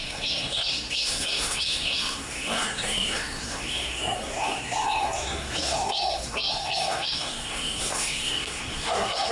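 Birds calling: two runs of five or six short, harsh chirps, about three a second, one near the start and one about six seconds in. Lower, repeated call notes sound in between, with scattered small chirps, and a louder burst of calling comes near the end.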